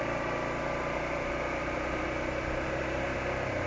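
Yamaha XTZ motorcycle engine running steadily while riding, with road and wind noise.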